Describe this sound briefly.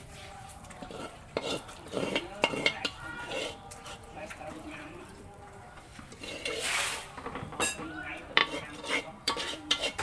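Metal ladle scraping and clinking against a blackened wok as fried rice is scooped out onto a ceramic plate, in scattered short scrapes and taps.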